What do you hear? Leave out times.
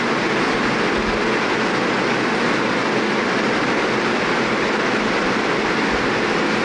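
Steady, even hiss of a kadhai of sugar syrup heating on a gas stove, the syrup just starting to simmer.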